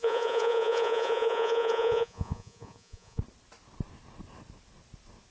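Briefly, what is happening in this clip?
Telephone ringback tone heard down the phone line.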